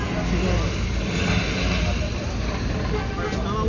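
Steady background noise of running vehicles, with faint voices of other people mixed in.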